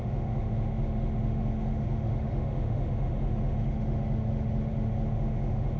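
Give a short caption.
Diesel locomotive idling close by: a steady, loud engine drone with a constant low hum.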